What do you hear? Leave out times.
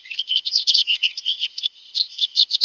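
A finch singing.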